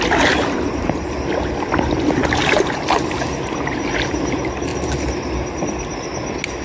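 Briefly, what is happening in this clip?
Kayak paddle strokes in river water.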